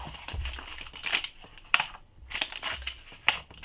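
Plastic packaging being handled: a rigid plastic drive tray and an anti-static bag crinkling and crackling as a hard drive is pulled out, with a few sharp plastic clicks.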